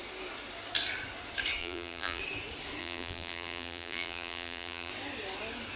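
Near quiet, with a few brief faint hisses between one and two and a half seconds in, and one more near the end.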